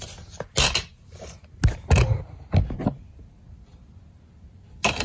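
Plastic DVD case being handled, opened and snapped shut: a series of sharp plastic clicks and clacks, the loudest nearly two seconds in, with another cluster near the end.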